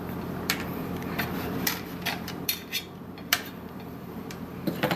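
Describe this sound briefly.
Irregular small clicks and taps of metal and plastic parts being handled as an airsoft electric gun (AEG) is taken apart, over a faint steady hum.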